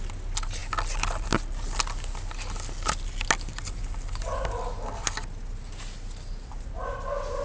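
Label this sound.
dog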